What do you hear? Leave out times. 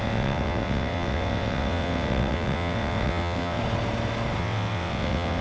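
Motorcycle engine running at a steady cruising speed on a wet highway, its hum holding an even pitch under heavy wind and road noise.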